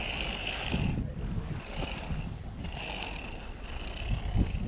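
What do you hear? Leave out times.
A zip-line trolley's pulleys run along a steel cable with a whirring that swells and fades. Wind rumbles on the microphone, with scattered metallic clicks and scrapes from the rigging.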